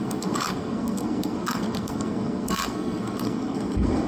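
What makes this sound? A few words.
Rubik's Cube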